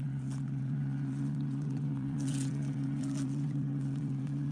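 A steady low motor hum, even and unchanging, with a few brief clicks or rustles on top.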